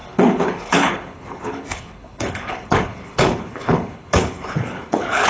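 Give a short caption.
Irregular knocks, thumps and clatter of a cat and a person playing on a wooden hallway floor, louder in clusters.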